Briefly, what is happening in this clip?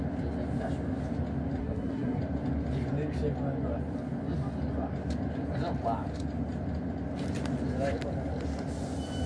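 Interior of a Class 156 Super Sprinter diesel multiple unit on the move: steady drone of the underfloor diesel engine with the rumble and clicks of wheels on rail.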